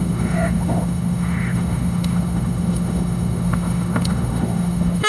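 A goose gives one loud honk near the end, after a few faint calls from the waterfowl on the lake, over a steady low hum.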